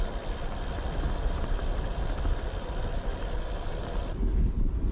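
Wind buffeting the bike-mounted camera's microphone, with tyre noise from an e-road bike rolling along a tarmac path. A low steady rumble runs throughout and changes character abruptly about four seconds in.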